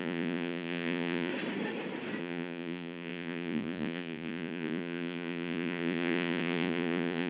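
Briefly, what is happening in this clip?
Empty centerbeam flatcars of a freight train rolling past, a steady noise of steel wheels running on the rails that swells a little now and then.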